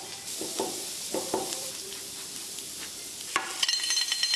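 Steak sizzling on a hot steel teppanyaki griddle. Several sharp knocks and clinks come in the first second and a half. Near the end a fast, even metallic clatter with ringing tones starts.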